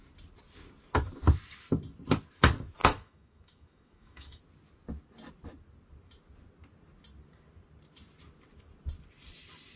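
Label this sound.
handling noise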